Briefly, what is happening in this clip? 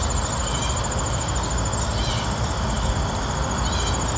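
Insects trilling steadily in a high, even buzz over a low rumble.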